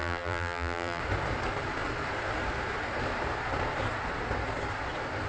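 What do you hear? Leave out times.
Heavy rain, a steady rumbling wash. Scattered small clicks of chewing and handling food are heard over it.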